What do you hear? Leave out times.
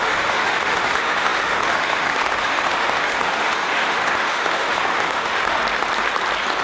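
Concert audience applauding.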